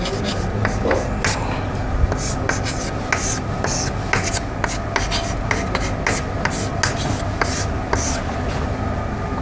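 Chalk writing on a chalkboard: a faint, irregular string of sharp taps and scratches, several a second, as the terms of an equation are written out.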